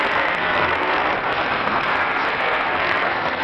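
Audience applauding, a steady dense clapping, with a dull thump at the very start.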